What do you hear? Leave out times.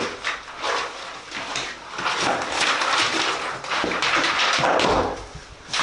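Hurried rustling and flapping of a large binder's pages and sleeves being leafed through.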